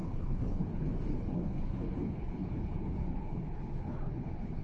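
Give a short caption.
Berlin U-Bahn A3L71 train running between stations: a steady rumble of wheels on rail.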